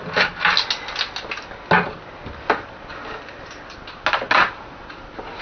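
Kitchen items being handled: a scattering of light clicks and knocks, the sharpest a single knock about four and a half seconds in.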